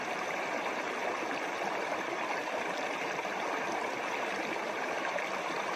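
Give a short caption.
Spring-fed forest stream running over rocks: a steady, unbroken rush of water.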